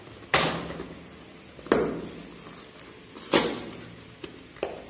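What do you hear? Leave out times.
Hands handling and tearing open a tape-wrapped cardboard parcel: irregular crackles, scrapes and knocks of cardboard and packing tape, a few sharp ones louder than the rest.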